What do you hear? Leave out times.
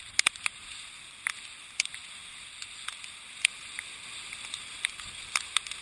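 Steady hiss of wind and storm surf, with irregular sharp ticks of rain and spray striking the GoPro.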